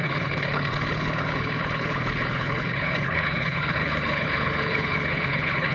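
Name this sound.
motorcycle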